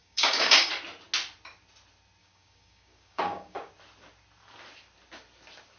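Tools being fetched from a drawer: a drawer sliding and knocking shut and metal tools clattering, in a burst about half a second in and another about three and a half seconds in.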